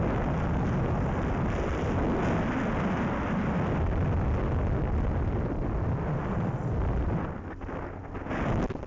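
Wind rushing loudly over the microphone of a Mondial 100 cc motorcycle moving along a dirt track, with the bike's engine running underneath. The rush eases and flutters about seven and a half seconds in.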